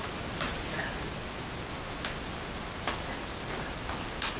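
A handful of faint, sharp clicks at irregular intervals, the loudest near the end: a hedgehog crunching dry cat food out of a paper bag.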